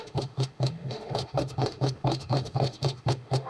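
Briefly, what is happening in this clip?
Fingernails picking and scratching at heat transfer vinyl on a T-shirt, peeling it off the fabric in a fast, irregular run of small clicks and crackles, the vinyl's glue loosened by VLR solvent.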